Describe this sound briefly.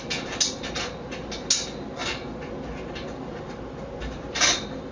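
Metal shelf parts and hardware of a flat-pack bathroom rack clinking and knocking as they are handled and lined up.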